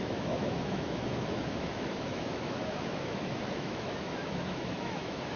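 Ocean surf breaking on a beach: a steady, even wash of noise with no single wave standing out.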